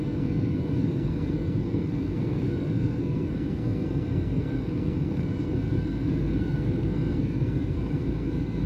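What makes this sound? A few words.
airliner cabin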